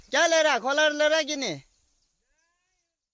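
A person's voice calling out: a short lower falling sound, then a loud, high-pitched, wavering call lasting about a second and a half.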